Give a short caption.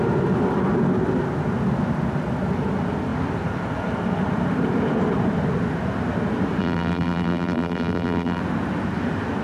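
TGM23V diesel shunting locomotive approaching at low speed.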